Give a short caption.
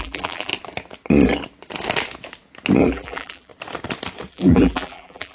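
Plastic film wrapper of a Nongshim Shin Ramyun instant noodle packet crinkling as a hand squeezes and turns it, in about six separate bursts.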